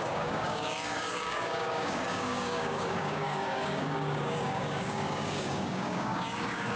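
Late model stock cars racing on an oval: several V8 engines running hard at once, their pitches rising and falling as the cars pass.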